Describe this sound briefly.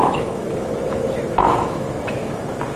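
Tennis ball struck by racquets during a rally.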